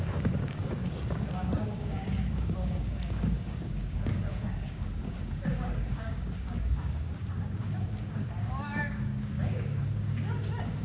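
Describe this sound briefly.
Hoofbeats of a ridden horse on the footing of an indoor arena, an irregular clip-clop as the horse moves past.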